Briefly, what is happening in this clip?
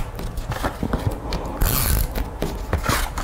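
A handheld adhesive applicator drawn in short strokes across the back of a card panel resting on scrap paper, laying down glue for mounting.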